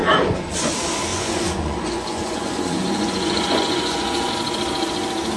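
CNC lathe running, a steady machine whine and hum with coolant spraying; a hiss lasting about a second starts about half a second in.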